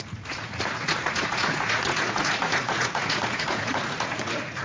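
Banquet audience applauding, building up within the first second and dying away near the end.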